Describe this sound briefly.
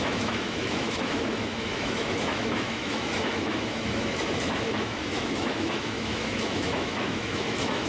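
Diesel train running through the station close by, its wheels clicking steadily over the rail joints over the low, steady hum of its engine.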